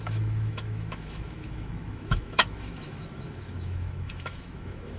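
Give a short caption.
Hands working a plastic infant car seat base into a car's back seat: a few sharp clicks and knocks.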